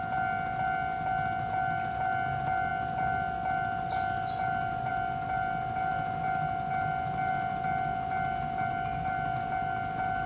On the railroad crossing, The train runs through, Traffic sound
Zoom H2n MS+XY
15 February 2017, 15:16